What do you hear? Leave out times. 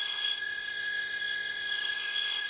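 DR-737 pneumatic die grinder: a few light clicks.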